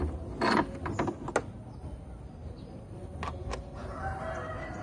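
Clicks and plastic clatter of ignition coils and their bolts being handled on a BMW M52 engine that is switched off, loudest about half a second in. About three and a half seconds in, an animal call with several overtones lasts about a second and a half.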